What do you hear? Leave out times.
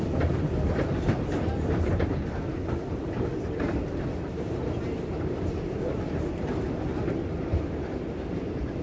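R142A subway car running along the track: a steady rumble with the clicking of its wheels over rail joints.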